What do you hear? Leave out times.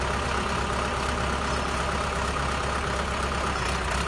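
Small farm tractor's engine running steadily, its pace unchanged throughout.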